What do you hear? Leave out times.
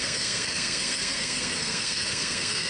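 Fire department rescue helicopter hovering in to land, its rotor making a deep, steady beat.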